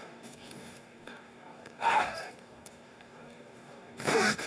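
A man's breathy, wordless sounds: a short sigh or exhale about two seconds in and a sharper breath near the end, with quiet room tone between.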